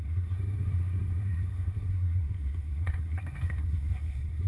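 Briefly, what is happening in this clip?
1974 VW Beetle's 1600cc air-cooled flat-four engine idling.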